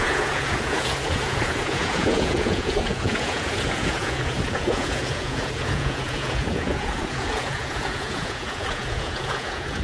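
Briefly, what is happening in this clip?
Sea waves washing and splashing against concrete tetrapods of a harbour breakwater, with wind buffeting the microphone.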